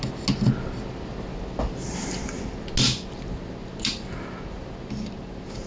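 A single sharp snap about three seconds in, among a few faint clicks: the spark of the open power supply's electrolytic capacitor being shorted to discharge it.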